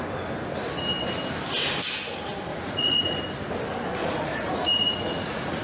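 Busy railway station platform ambience: a steady background din with short, high chirps now and then and a few brief hissing bursts.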